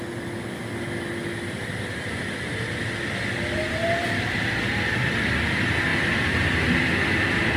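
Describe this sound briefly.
Double-deck electric train, an Oscar H-set, pulling out.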